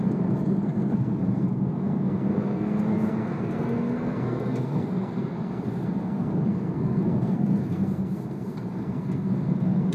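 Porsche 911 Turbo S (997) twin-turbocharged flat-six heard from inside the cabin under hard driving through bends, its note rising and falling with the throttle over steady road noise.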